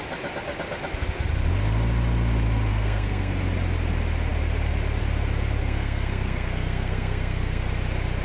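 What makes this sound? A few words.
car engine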